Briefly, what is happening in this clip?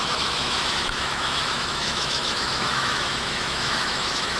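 A sand martin colony: many birds twittering and chattering together in a continuous dense, high-pitched chorus.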